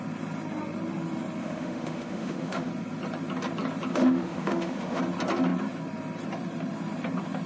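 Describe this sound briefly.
JCB 3DX backhoe loader's diesel engine running steadily under load while the backhoe arm digs mud.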